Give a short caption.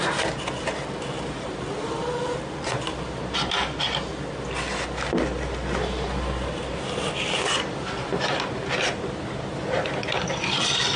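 Light handling sounds on a tabletop.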